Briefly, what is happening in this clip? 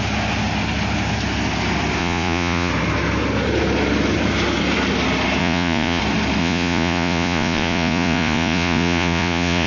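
Paddy thresher running under engine power.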